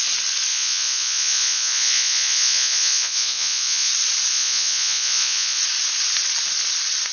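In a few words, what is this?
frying food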